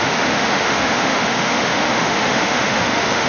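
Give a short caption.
Steady rushing of flowing water, a river or stream running close by, unbroken.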